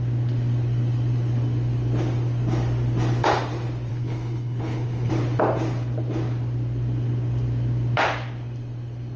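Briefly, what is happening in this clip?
Meat cleaver chopping raw meat on a thick plastic cutting board.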